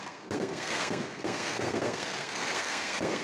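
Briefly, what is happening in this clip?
Fireworks display.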